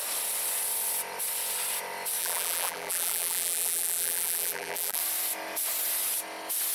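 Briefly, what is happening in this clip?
Compressed-air paint spray gun atomising Bordeaux mixture (copper sulphate with lime).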